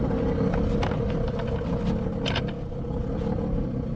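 A small boat's motor idling steadily, a low rumble with a constant hum, with a few light clicks over it.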